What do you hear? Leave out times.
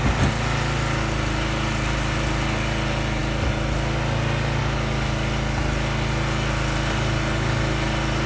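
Gas engine of a Huskee log splitter running steadily.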